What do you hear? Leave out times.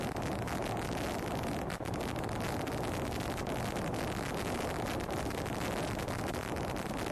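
Honda Deauville NT650V motorcycle riding at steady road speed: loud, steady wind rush on the microphone with the 650 cc V-twin engine running beneath it.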